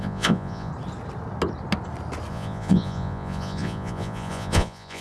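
Several sharp plastic clicks and snaps, a second or so apart, as a hand tool pries at and breaks the plastic clips holding the old spoiler base to a Dodge Charger's trunk lid. The strongest crack comes about two and a half seconds in, and a slightly longer one just before the end.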